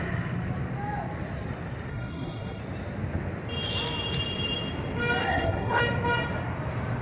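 Busy street traffic with a steady low rumble of passing vehicles, and a vehicle horn sounding about halfway through.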